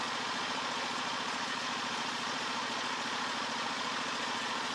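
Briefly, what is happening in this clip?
Garden tractor engine running steadily while its rebuilt Hydro-Gear hydrostatic transmission is cycled with the release (bypass) rod pulled out, to purge air from the new oil.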